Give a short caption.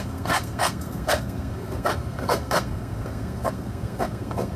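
Painting knife dragging oil paint across a stretched canvas.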